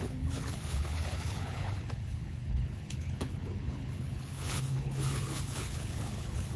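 Thin plastic carrier bags rustling and crinkling as they are opened, filled and handled, over a steady low rumble.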